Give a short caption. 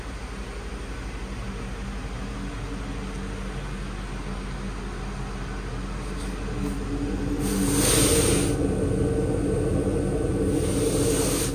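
Ford Thunderbird's 3.9 L V8 idling steadily, its exhaust drawn into a shop extraction hose.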